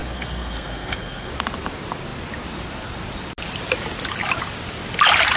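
Water sloshing and splashing as hands work through shallow muddy water, starting near the end, over a steady high-pitched insect drone.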